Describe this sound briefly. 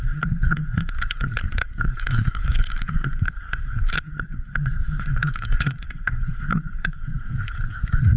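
Drift trike rolling and sliding over snow, a continuous low rumble with a steady mid-pitched whirr and frequent knocks and rattles from bumps, picked up by a GoPro riding on the trike with wind buffeting its microphone.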